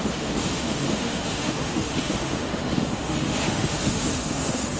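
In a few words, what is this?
firework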